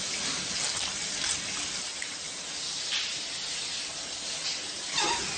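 Shower running: a steady hiss of spraying water, with a few faint clicks and a short louder sound about five seconds in.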